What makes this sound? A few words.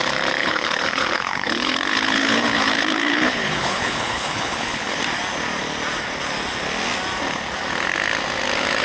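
dirt bike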